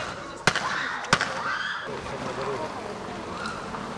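Three sharp cracks at an even pace, about two-thirds of a second apart, followed by a murmur of voices outdoors.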